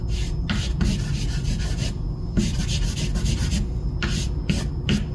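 Willow charcoal stick rubbed across sketchbook paper: a series of scratchy, hissing strokes of up to about a second each, with a few sharp ticks as the stick catches the paper.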